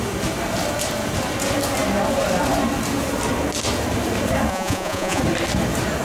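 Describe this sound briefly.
A horse's hooves stepping through deep arena sand as it moves on a lead line: irregular footfalls with a few sharper scuffs.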